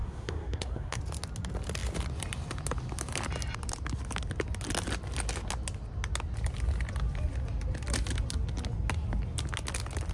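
Plastic film wrappers on packs of wet cleaning wipes crinkling and crackling as they are handled, a dense run of sharp, irregular crackles over a steady low hum.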